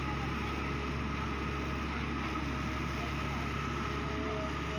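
Tata Hitachi hydraulic excavator's diesel engine running steadily under load as the bucket digs into soil, with a steady high whine over the engine drone.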